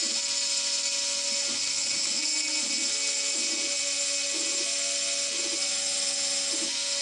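Salvaged Xerox stepper motor driving a threaded-rod lead screw on a homemade CNC axis, whining with steady tones that jump to a new pitch every second or so as the step rate changes, over a constant hiss.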